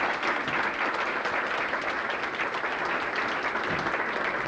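Audience applauding: many hands clapping together in a dense, even clatter.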